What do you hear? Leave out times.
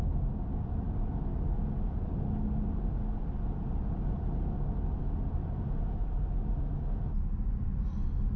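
Car cabin noise while driving.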